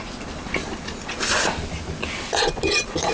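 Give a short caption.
Soft eating sounds.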